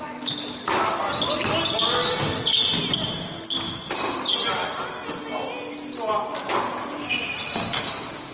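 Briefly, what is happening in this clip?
Live indoor basketball game sounds in a gym: a basketball bouncing on the hardwood court in repeated sharp thuds, short high sneaker squeaks, and players' voices calling out, all echoing in the hall.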